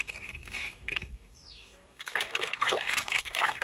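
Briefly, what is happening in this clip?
A hand swishing and splashing about in a plastic tub of water.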